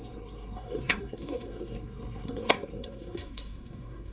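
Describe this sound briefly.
Tap water running into a washbasin.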